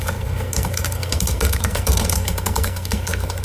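Typing on a computer keyboard: a quick, uneven run of key clicks, thickest in the middle stretch, over a faint low steady hum.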